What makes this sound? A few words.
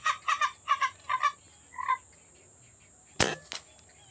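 bird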